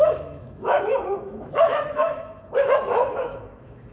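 Street dog barking in four short bursts about a second apart.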